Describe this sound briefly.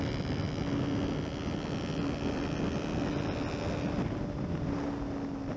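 Kawasaki Ninja ZX-6R's inline-four engine heard onboard, running at steady revs under a constant rush of wind noise.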